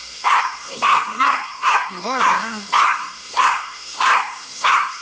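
Small dog barking over and over at a toy quadcopter drone hovering above it, about two sharp barks a second.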